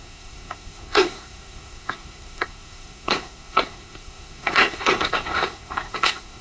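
Base cover of a Dell Latitude 5411 laptop being pried off with a plastic spudger: irregular sharp clicks and snaps as the cover releases along its edge. The loudest snap comes a little under five seconds in, followed closely by a quick run of smaller clicks.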